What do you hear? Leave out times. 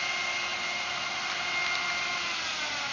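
Harvest machinery in the field. First comes a loud, even rushing noise from a John Deere 6250R tractor hauling a grain trailer over stubble. After an abrupt cut, a Claas Lexion 7500 combine harvester runs steadily alongside the tractor.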